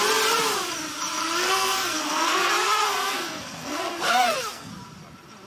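FPV strike quadcopter flying past, its electric motors whining in a pitch that weaves up and down with the throttle. About four seconds in, the pitch swoops sharply up and back down, and then the sound fades.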